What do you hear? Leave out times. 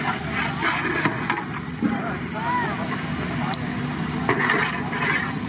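Coated prawns sizzling as they deep-fry in a large metal kadai of hot oil, with a long metal ladle stirring them and scraping against the pan.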